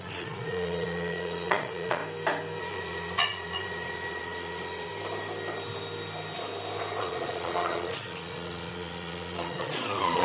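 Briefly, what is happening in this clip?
Electric centrifugal juicer shredding carrots: a few plastic clicks of the pusher.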